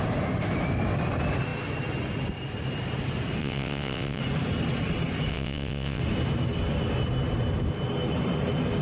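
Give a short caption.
Business jets' turbofan engines running loud and steady.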